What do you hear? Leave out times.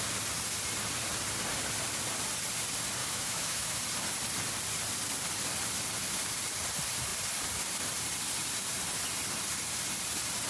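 Mark VII Merchandiser in-bay automatic car wash spraying water over a car: a steady hiss of spray.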